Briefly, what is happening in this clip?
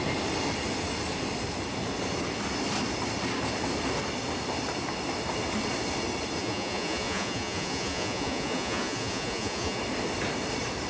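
A long freight train of container wagons rolling past at speed: a loud, steady rumble with the wheels clattering over the rails.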